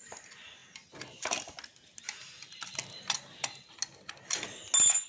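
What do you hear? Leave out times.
Metal tool scraping and prying at the steel clamp of an old step-up transformer, with a run of sharp metallic clinks and knocks that ring briefly.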